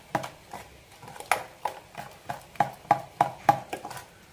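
Spoon stirring thick unniyappam batter of ground rice, jaggery syrup and jackfruit in a metal pot, in quick repeated strokes of about three a second.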